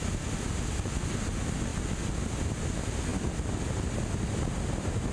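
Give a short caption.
Radio-controlled model jet heard from its own onboard camera.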